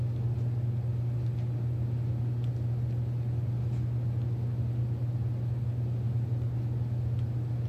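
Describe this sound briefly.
Steady low-pitched machine hum, even in level throughout, with a few faint light ticks.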